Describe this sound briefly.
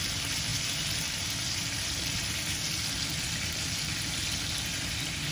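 Chicken pieces sizzling steadily in a hot grill pan with a honey and chicken stock glaze, over a low steady hum.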